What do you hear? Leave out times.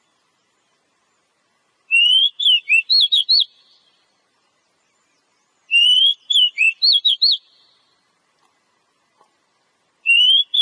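Female oriental magpie-robin calling.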